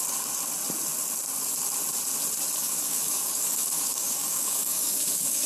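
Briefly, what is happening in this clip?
Water spray from a hose hitting a gas grill and splashing down onto concrete.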